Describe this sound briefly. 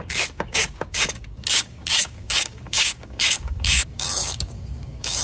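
Hand ratchet clicking as it unscrews a bolt.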